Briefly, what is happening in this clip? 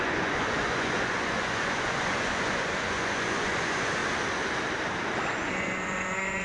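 Airflow rushing past the onboard camera of a HobbyKing Bixler RC plane in flight.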